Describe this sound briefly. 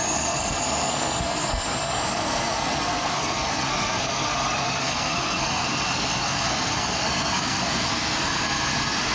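Wren 44 model turboprop turbine running on a ground test at low throttle, no more than about a quarter.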